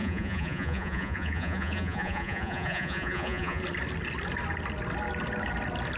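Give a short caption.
Rain outside a window: a steady wash of falling water with many small drop ticks.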